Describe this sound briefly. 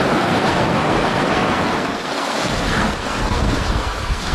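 Fast shallow river water rushing around a canoe.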